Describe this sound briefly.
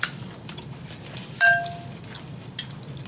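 Metal fork clinking against a glass bowl.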